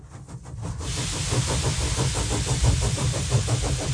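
A steam engine running with a quick, even beat over a steady hiss of steam, fading up over the first second and then holding steady.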